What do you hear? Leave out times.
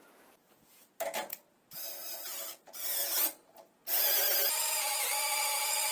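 Cordless drill spinning a cast-metal hand meat grinder's auger in place of its crank, mincing a potato.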